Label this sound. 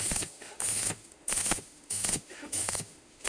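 arc welder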